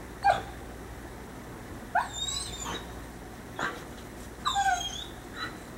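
Coyote calling at night: a scattered series of short yips and barks, about five in all, two of them longer, quavering high-pitched cries.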